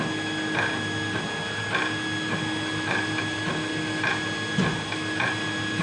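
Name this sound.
lock pick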